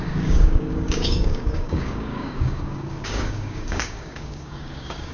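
Low rumble of wind and handling on a handheld camera's microphone, loudest in the first second, then a few scattered clicks and crunches of footsteps on debris.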